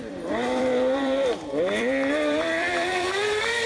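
Kart-cross buggy's engine revving hard on a gravel stage. Its pitch climbs, dips sharply once about one and a half seconds in, then climbs steadily again.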